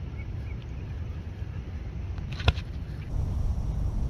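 Steady low outdoor rumble with one sharp click a little before three seconds in.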